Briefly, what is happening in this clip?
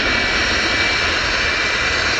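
Jet airliner's twin turbofan engines.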